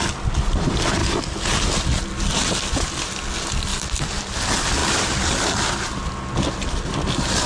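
Bubble wrap rustling and crinkling as it is pulled out of a cardboard box, with the box being handled, in a run of irregular rustles and short crackles.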